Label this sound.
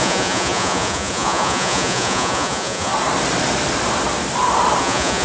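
rowing machine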